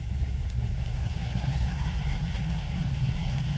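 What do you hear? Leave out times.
1969 Pontiac GTO's 467-cubic-inch Pontiac V8 idling steadily.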